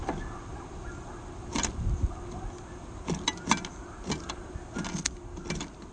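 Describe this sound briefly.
Birds' beaks pecking and shuffling through sunflower seeds in a feeder tray right at the microphone.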